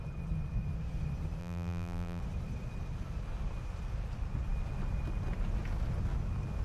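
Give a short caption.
SUV driving slowly over a dirt track and onto slickrock: a steady low rumble of engine and tyres on rough ground.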